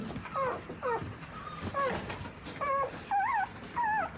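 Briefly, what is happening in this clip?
Newborn Akita puppies squeaking and whimpering, many short high cries one after another.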